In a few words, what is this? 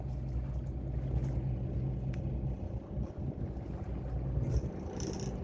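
boat engine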